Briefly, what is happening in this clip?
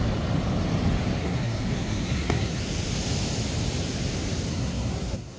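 Sea surf washing against a rock breakwater, with wind buffeting the microphone.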